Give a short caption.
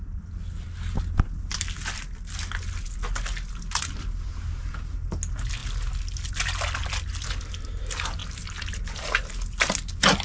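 Wet straw-and-mud plaster (kahgel) being worked by hand: irregular sloshing and scraping strokes over a steady low hum.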